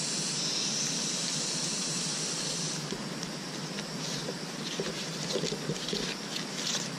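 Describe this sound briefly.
Dry tree-bark strips rustling and crackling as they are handled.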